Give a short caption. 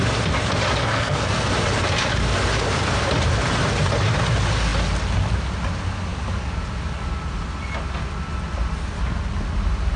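Heavy diesel engines of a crawler bulldozer and dump trucks running steadily, with frequent clanks and knocks of rock being tipped and pushed.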